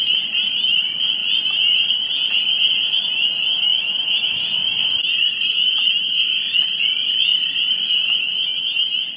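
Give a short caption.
Outdoor ambience.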